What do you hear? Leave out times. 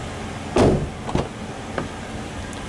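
Car door handling.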